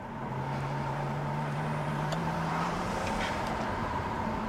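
BMW N54 twin-turbo straight-six pulling under throttle, heard from inside the car's cabin: after a brief drop in level at the start, the engine note rises slowly for about three seconds over road noise. Somewhere in the run there is a brief odd noise that the driver takes for a weird blow-off valve noise, or possibly a tyre scraping in the wheel arch.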